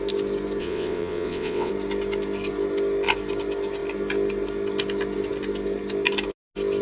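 Scattered light clicks and ticks of a hand screwdriver and a plastic amplifier control panel being handled as its circuit board is screwed back in, over a steady low hum. The sound cuts out for a moment near the end.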